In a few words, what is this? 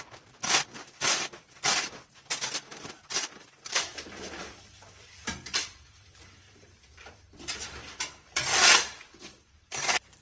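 broom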